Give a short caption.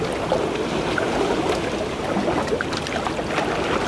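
Seawater lapping and sloshing against concrete breakwater blocks, a steady wash with small gurgles and crackles that swells slightly a few times.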